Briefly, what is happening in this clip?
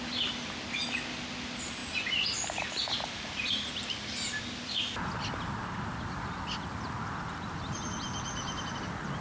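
Outdoor ambience with a steady hiss.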